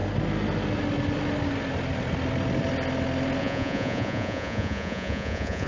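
Case 4.5-litre four-cylinder diesel engine of a Case 580 Super M backhoe running steadily at idle.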